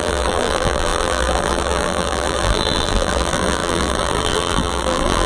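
Steady background rumble and hiss with a low hum.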